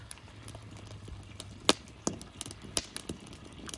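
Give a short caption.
Scattered sharp clicks and crackles at irregular intervals over a low steady background.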